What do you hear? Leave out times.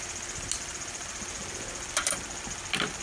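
Sharp clicks as a Dietz hurricane lantern's wick is lit with a long-neck lighter.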